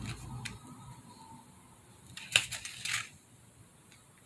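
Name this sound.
pencil scratching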